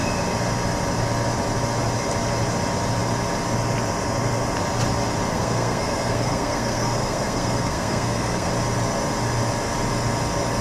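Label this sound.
machine hum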